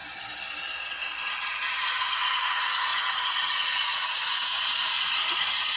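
N scale model locomotive and train running on the track toward the microphone. The motor whirs and the wheels rattle on the rails, getting steadily louder as it approaches.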